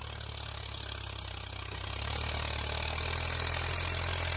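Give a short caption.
Tractor diesel engine running under load while pulling a loaded trolley.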